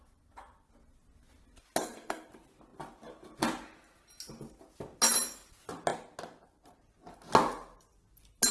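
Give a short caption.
Scattered clinks, knocks and clatter of hand tools and small metal hardware being handled during the disassembly of a Harley-Davidson Tour-Pak luggage box.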